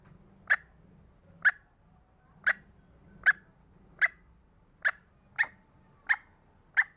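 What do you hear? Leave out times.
Red junglefowl hen calling.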